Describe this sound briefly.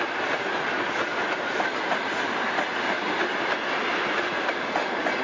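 Passenger carriages rolling past close by, wheels clicking over the rail joints with a steady rumble.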